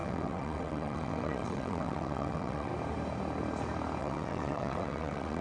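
Airbus A400M Atlas military airlifter flying overhead, its four TP400 turboprop engines and propellers giving a steady drone with a low, even hum.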